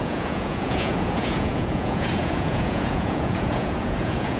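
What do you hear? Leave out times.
Empty grain hopper wagons of a broad-gauge freight train rolling past at close range: a steady, loud rumble of steel wheels on rail, with repeated clacks as the wheels cross the rail joints.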